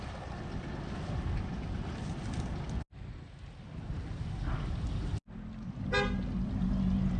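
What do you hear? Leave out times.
Street traffic noise from passing cars and motorbikes.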